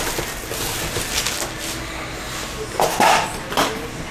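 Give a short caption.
Cardboard hobby box of trading cards being handled and opened: scattered light taps and scrapes.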